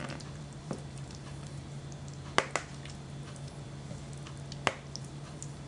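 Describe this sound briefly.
A spatula scraping thick mashed butternut squash pie filling out of a bowl into a glass pie dish, with soft wet squishing and four sharp taps of the spatula against the dishes, over a steady low hum.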